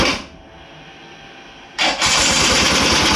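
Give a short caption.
Electric starter cranking a Kolpin 90cc ATV engine in repeated bursts.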